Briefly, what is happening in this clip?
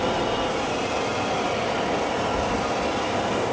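Steady mechanical running noise with a hiss and several steady hums, from an air compressor and a paint spray gun.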